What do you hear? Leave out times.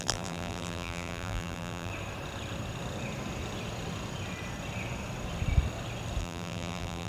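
Outdoor ambience.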